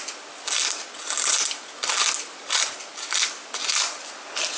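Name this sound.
scissors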